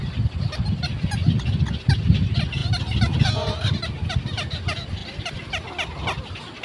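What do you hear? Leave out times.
Many birds calling at once in a constant chatter of short, quick notes.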